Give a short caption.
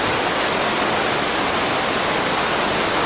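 Steady rain, an even hiss with a few faint drop ticks. It is played as a calming ambience track that masks subliminal affirmations.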